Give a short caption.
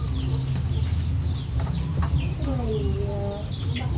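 Chickens calling: many short, high, falling peeps and chirps.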